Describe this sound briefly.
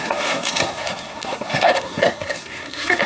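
Handling noise from a small clear plastic bag of metal parts being picked up and turned over in the hand: scattered light clinks and crinkles, in a few short clusters.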